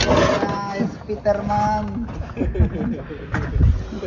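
Mostly voices talking, with one brief knock about three and a half seconds in.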